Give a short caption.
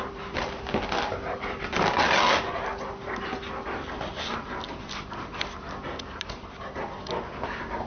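Brown Doberman panting as it tugs and shakes a cloth in its mouth, the fabric rustling and dragging over the mat.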